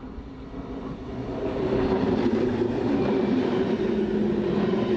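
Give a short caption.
RRX Siemens Desiro HC (class 462) electric multiple unit passing close along the platform track: a steady electric hum with wheel and rail rumble.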